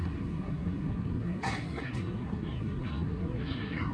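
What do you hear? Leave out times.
Steady low rumble inside the cabin of an Airbus A320 moving slowly on the ground, with passengers' voices heard faintly over it now and then.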